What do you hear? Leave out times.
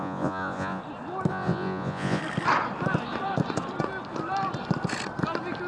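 Footballs being kicked on a grass training pitch.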